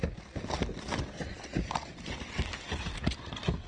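Footsteps on an asphalt-shingle roof: a run of irregular soft thuds and scuffs.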